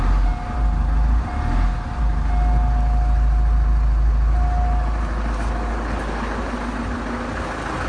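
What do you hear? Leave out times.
Opel Astra H's 1.9-litre Z19DT four-cylinder turbodiesel idling steadily just after a start.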